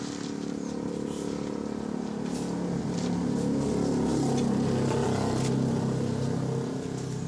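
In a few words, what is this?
vehicle engine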